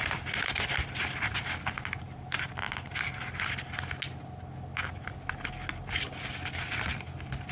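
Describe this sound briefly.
Origami paper rustling and crinkling as fingers fold it and press a crease in. Irregular crackles and a few sharper snaps of the paper.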